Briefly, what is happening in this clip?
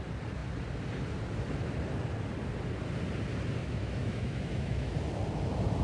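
Ocean surf washing in.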